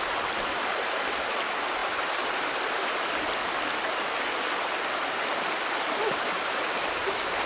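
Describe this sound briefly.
Shallow stream rushing steadily over rocks and a low stone weir, a continuous hiss of moving water.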